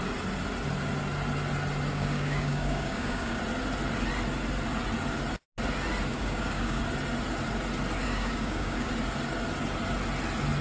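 Samsung robot vacuum running with a steady whirring hum. A deeper hum comes in twice for about two seconds each time, and the sound breaks off for an instant about halfway through.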